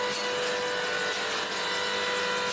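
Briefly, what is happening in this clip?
Hydraulic car baler running steadily with a mechanical whine as its steel lid swings down onto a car in the pit.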